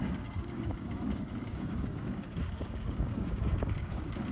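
Wind buffeting the microphone: a loud, uneven low rumble with a few faint clicks.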